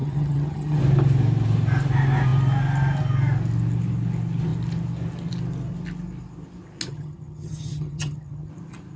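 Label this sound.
rooster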